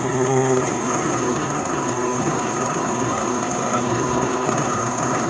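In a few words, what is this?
boat engine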